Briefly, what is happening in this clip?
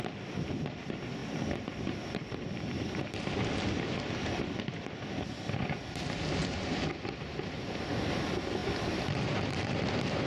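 Aerial firework shells bursting over the harbour in a continuous barrage of bangs, one hard on another.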